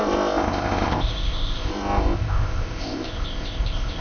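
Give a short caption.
Common carder bumblebee (Bombus pascuorum) buzzing in flight around a flower, in several bouts that rise and fall in pitch as it hovers and moves between blooms.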